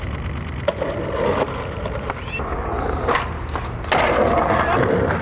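Skateboard tricks on concrete: urethane wheels rolling, a sharp clack of the board popping or landing about half a second in, then further clacks and a loud, rasping grind of the board sliding along a rail or ledge in the second half.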